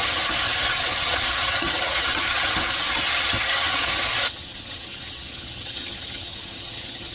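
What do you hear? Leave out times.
Garlic and cabbage stir-frying in hot oil in a wok: a steady sizzle with scattered scrapes and taps of a spatula.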